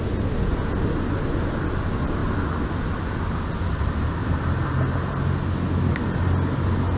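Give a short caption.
Low, steady engine drone from distant motor traffic over outdoor background noise.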